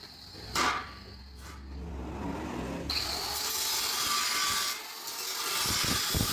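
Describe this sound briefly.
Angle grinder cutting through rectangular mild-steel tube, a harsh high-pitched grinding that comes in long stretches.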